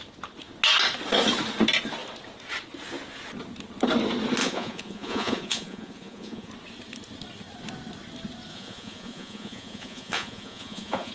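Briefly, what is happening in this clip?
Cookware and metal utensils being handled.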